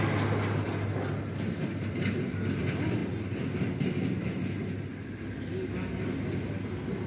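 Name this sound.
rumble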